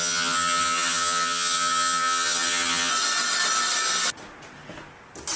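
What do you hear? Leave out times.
Small benchtop table saw running and ripping a thin wooden sheet, a loud steady whine with a hum underneath.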